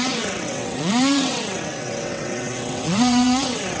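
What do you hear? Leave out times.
Two-stroke chainsaw revving up and dropping back to idle again and again, about a dozen times, as it cuts through branches and brush. There are longer spells at idle between the cuts.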